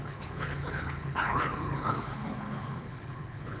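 Two small dogs growling in short rough bursts as they play-fight, over a steady low hum.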